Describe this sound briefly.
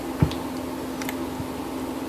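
Silicone spatula stirring a wet, gooey liver and goat cheese mixture in a mixing bowl.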